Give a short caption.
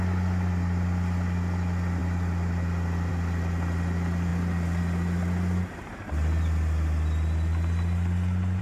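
Komatsu crawler bulldozer's diesel engine running steadily under load as it pushes a pile of dirt and rock.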